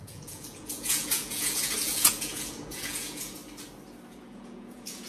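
Water pouring from a saucepan into a brass kettle, then metal clinks and knocks as the pot and the kettle's lid are handled, the sharpest clink about two seconds in.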